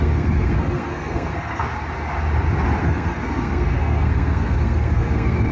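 Steady low rumble of city street traffic and machinery, easing slightly for a moment about a second in.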